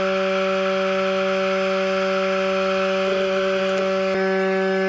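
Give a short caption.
Handmade miniature popcorn popper's small electric motor running with a steady, even whine.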